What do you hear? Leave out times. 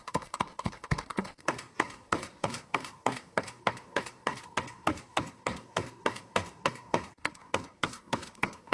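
Cleaver chopping minced pork on a wooden chopping board.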